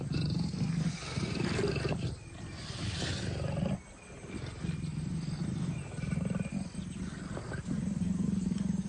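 Leopards growling and snarling in a confrontation between a dominant male and a submissive female: several long, rough growls, with a hissing snarl about two and a half seconds in.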